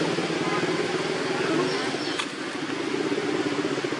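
Steady low hum of a running engine with a fine, even pulse, and a single sharp click about two and a half seconds in.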